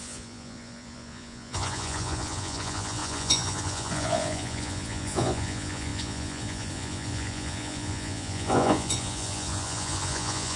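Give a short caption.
Plastic grocery bags and snack packets crinkling and rustling as they are handled, in many short crackles.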